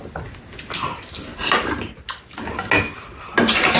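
Spoon and chopsticks clinking and scraping against a frying pan and bowls, with a few separate clicks and then a longer, louder scrape near the end as egg is scooped from the pan.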